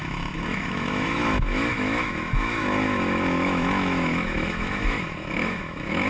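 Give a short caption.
Dirt bike engine running on a rough climb, its pitch rising and falling with the throttle. A few sharp knocks from the bike jolting over rocks.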